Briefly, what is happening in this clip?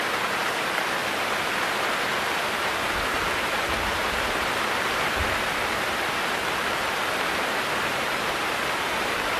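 Steady rain falling on a coconut palm grove, an even hiss that holds at the same level throughout.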